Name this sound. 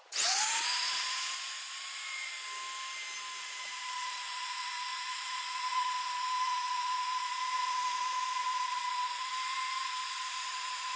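power tool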